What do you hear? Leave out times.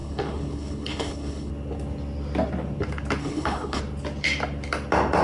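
Clicks and taps from a powdered-milk can's plastic lid and tin being handled.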